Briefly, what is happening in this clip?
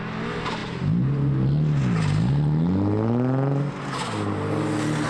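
Drift cars, among them a Nissan 350Z and a turbocharged Mazda Miata, revving hard and easing off again and again as they slide.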